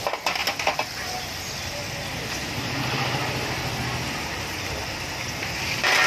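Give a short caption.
Potato fries deep-frying in hot palm oil, a steady sizzle.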